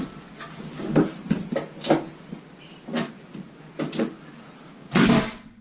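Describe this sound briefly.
Pneumatic brad nailer firing into wood trim.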